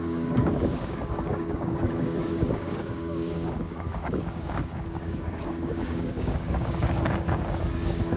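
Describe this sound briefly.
Small fiberglass motorboat under way at speed: its engine runs steadily under the rush of water and spray, with the hull knocking on the waves and wind buffeting the microphone.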